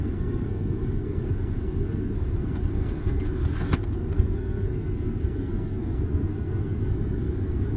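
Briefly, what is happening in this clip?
Steady low rumble inside a Boeing 747 cockpit as the jet taxis after landing: engine noise and ground roll.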